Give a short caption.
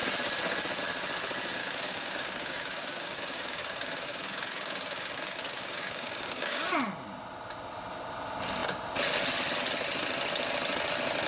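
Air-powered wrench with a half-inch socket running in three long runs as it spins out the sump cover bolts of a Briggs & Stratton single-cylinder OHV Intek engine. Each run ends with a falling whine as the tool winds down.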